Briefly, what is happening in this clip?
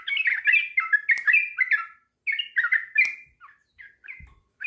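Yellow-vented bulbul singing in bubbly, chattering phrases, in several bouts with pauses between them.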